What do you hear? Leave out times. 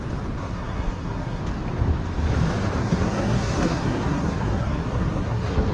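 Surf washing and breaking against a rocky shoreline, a steady rush of waves with wind buffeting the microphone.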